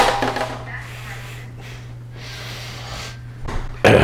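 A metal sheet pan lined with paper towels set down on the countertop with a short rustling clatter, then a second burst of handling noise near the end, over a steady low hum.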